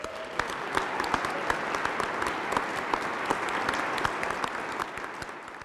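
Audience applauding: many hands clapping together, swelling within the first second, holding steady, then fading just before an abrupt cut to silence.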